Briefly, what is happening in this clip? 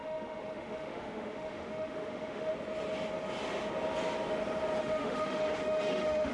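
Electric freight trains passing.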